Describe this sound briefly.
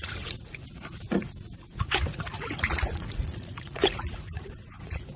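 Canoe paddle strokes in calm river water: irregular dips and splashes, with water trickling and dripping off the blade between strokes.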